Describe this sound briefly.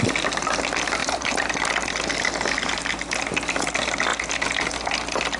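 Hot oil sizzling and crackling in a tabletop deep fryer as pieces of fugu karaage fry: a steady, dense run of fine pops and fizzing.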